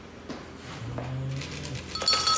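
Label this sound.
ice cubes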